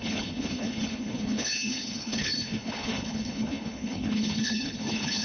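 Passenger train coaches rolling along the rails with a steady rumble. Twice there are spells of high metallic squealing and clinking from the wheels and running gear.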